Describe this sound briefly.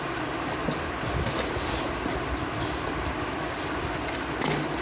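Corrugated cardboard box being handled: a few small taps and clicks.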